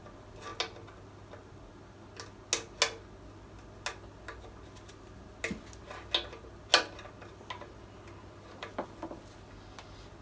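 Hand ratchet wrench clicking as it works a bolt on a car engine: sharp metallic clicks at irregular intervals, roughly a second or more apart, a few in quick pairs.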